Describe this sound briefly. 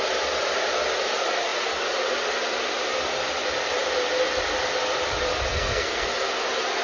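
Handheld hair dryer blowing steadily, used to push wet acrylic paint across a canvas in a Dutch pour.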